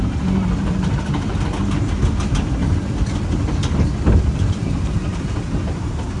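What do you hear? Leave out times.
Escalator running: a steady low rumble and hum from the moving steps and drive.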